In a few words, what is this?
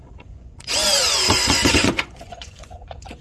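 cordless drill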